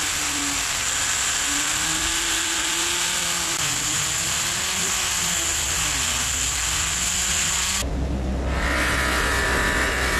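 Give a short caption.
A metal pick scraping and clicking as caked carbon is dug out of a small brass stove part, with a few sharp knocks.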